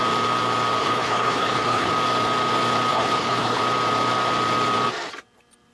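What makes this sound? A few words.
drill press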